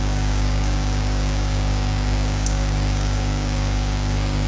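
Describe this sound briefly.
Steady electrical hum with hiss, the background noise of the recording microphone, with a few faint ticks.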